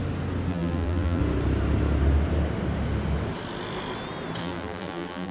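City road traffic: a heavy low rumble for about three and a half seconds that cuts off abruptly, then lighter, steadier traffic noise with a brief faint high squeal.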